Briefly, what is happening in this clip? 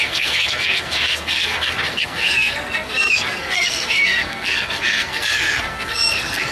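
A flock of gulls calling over and over, with many short harsh cries overlapping, screaming for food as they crowd together on the water.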